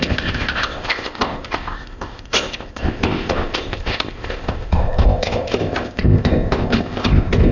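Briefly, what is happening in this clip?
Club hammer striking a steel cold chisel in quick, repeated blows, chipping old ceramic wall tiles and their mortar bed off a masonry wall.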